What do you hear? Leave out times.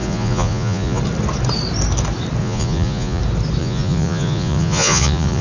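Scissors snipping into a cardboard toilet-roll tube: a few faint small clicks.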